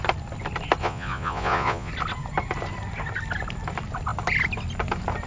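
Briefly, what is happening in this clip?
Muscovy ducks and ducklings feeding from a metal tray: many quick clicks of bills pecking at the tray and food, with short bird calls among them.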